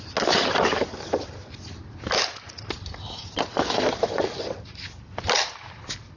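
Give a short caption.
Hockey slap shots with a light composite Bauer Agent stick.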